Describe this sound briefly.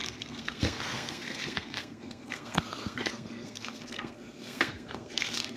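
Clear plastic packets of small diesel-engine spare parts crinkling as they are handled, with scattered light clicks and knocks from the parts being moved.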